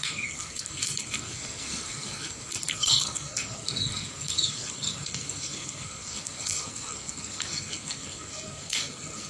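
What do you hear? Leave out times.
Sparrows chirping in short, scattered calls while feeding among shelled peanuts, with sharp clicks and taps from the shells being pecked.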